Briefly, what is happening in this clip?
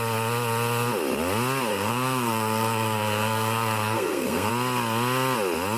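Two-stroke chainsaw running at full throttle, ripping lengthwise through a very large log.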